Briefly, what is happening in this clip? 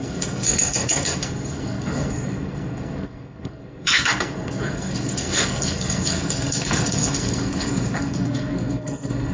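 A dog moving about on a bare concrete floor.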